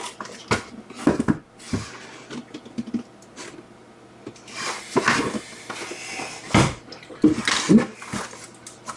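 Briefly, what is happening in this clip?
Cardboard boxes being handled and set down on a tabletop: scattered knocks, taps and rubs.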